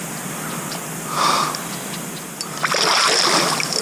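A hooked fish thrashing at the surface right beside a kayak: a faint splash about a second in, then a sudden louder burst of splashing about two and a half seconds in that lasts about a second.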